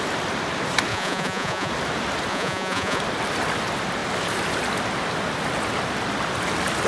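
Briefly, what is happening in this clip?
River current running over a shallow, rippling stretch, a steady, even rushing noise.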